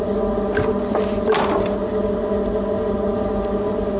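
Electric potter's wheel motor humming steadily while a loop trimming tool scrapes clay from the foot of a spinning leather-hard bowl, peeling off ribbons of clay. Two sharper scrapes come about a second in and one and a half seconds in, the second the loudest.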